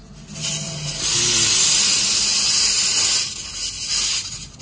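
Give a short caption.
Compressed air hissing loudly out of a truck's melted, leaking air-pressure pipe, as pressure is built up with the line burst.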